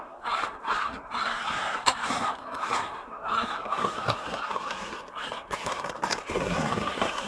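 Electric motor and geared drivetrain of a Traxxas Summit RC monster truck, whining up and down in pitch over and over as the throttle is blipped, with the tyres churning and scraping through snow.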